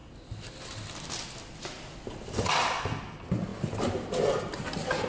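Hands unpacking a corded power saw from its cardboard box: plastic wrapping and cardboard rustling and light knocks as the cord and saw are handled, with a louder rustle just under three seconds in.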